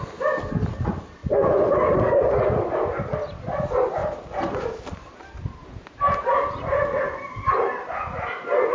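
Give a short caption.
Dogs barking and yipping in repeated short calls, mixed with people's voices.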